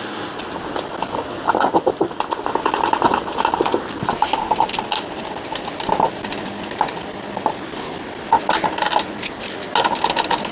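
Irregular small metal clicks and rattles of bolts being handled and screwed in to fasten a pool pump's motor mount plate, with clusters of clicks about one and a half seconds in and again near the end.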